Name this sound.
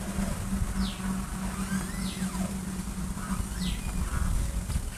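bird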